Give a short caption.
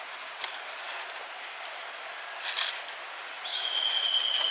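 A dog nosing through dry leaf litter, with faint rustles and a couple of light clicks.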